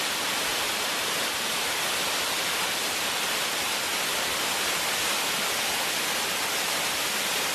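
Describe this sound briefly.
Waterfall pouring over rock ledges into a plunge pool: a loud, steady rush of falling water.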